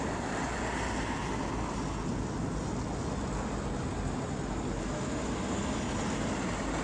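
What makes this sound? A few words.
church bells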